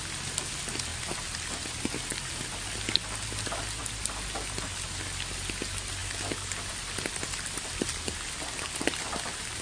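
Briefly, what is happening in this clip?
Steady rain.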